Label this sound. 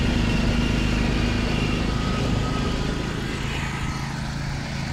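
engine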